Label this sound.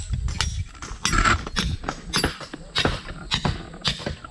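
tool strikes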